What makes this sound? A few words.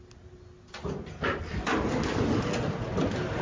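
elevator door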